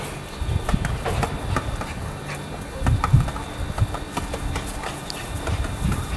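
Irregular soft thumps and scuffles of a small poodle nosing and pawing a ball along the foot of a brick wall, with the ball knocking against the bricks.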